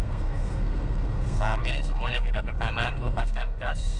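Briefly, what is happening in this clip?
Cabin noise of a Suzuki Karimun Wagon R cruising on a highway: a steady, loud low rumble of engine and road noise, with a voice heard off and on over it.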